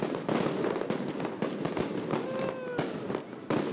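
Aerial fireworks going off in quick succession: a dense run of sharp bangs and crackles, several a second. They ease briefly a little after three seconds, then another loud bang.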